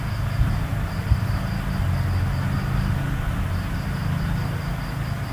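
A cricket chirping steadily, a thin high pulsing at about five chirps a second that pauses briefly twice, over a low steady hum in the room.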